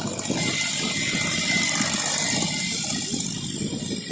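Mahindra 275 DI TU tractor's three-cylinder diesel engine running steadily under full load in high gear while pulling a tiller through the soil, with a fast, even chug.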